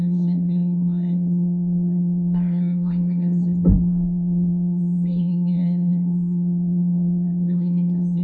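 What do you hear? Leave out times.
Vevor electric cream separator running, a steady pitched motor hum as the bowl spins.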